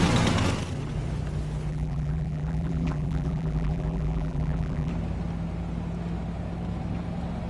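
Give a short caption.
A car drives past.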